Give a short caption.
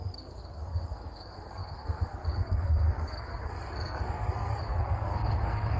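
Crickets chirping steadily, a faint high pulsing trill.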